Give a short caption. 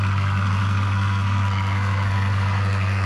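Magnuson-supercharged 6.2-litre LT2 V8 of a Lingenfelter C8 Corvette idling steadily after a cold start, with a loud, even exhaust note and no revving.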